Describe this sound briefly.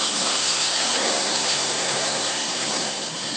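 Lima Class 55 model locomotive's pancake motor running under a newly fitted DCC decoder, a steady hissing whirr. It fades slightly.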